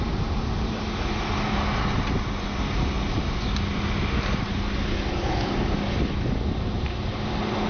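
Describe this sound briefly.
Bus engine idling.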